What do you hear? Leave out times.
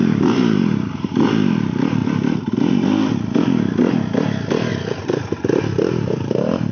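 Small dirt bike's engine revving up and down again and again while ridden at low speed, its pitch repeatedly rising and falling.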